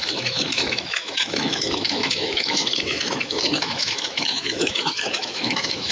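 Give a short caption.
PTFE thread-seal tape being pulled off its roll and wound around the threads of a brass air-coupler fitting by hand: an irregular run of small crackles and ticks.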